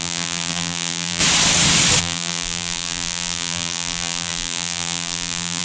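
Steady rain falling on the water, an even hiss with no breaks.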